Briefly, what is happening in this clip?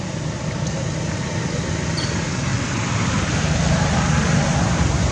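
Steady road traffic noise with a low engine hum.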